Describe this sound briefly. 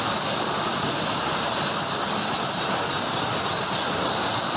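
A steady chorus of summer insects: a constant high, hiss-like drone, with a fainter pulsing chirp repeating underneath.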